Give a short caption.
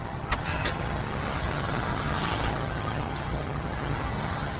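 Steady machine din of a garment workroom with industrial sewing machines running.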